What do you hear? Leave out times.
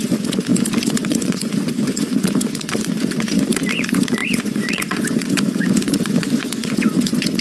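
Campfire of burning logs crackling, with frequent sharp pops and a steady low rustle of flame.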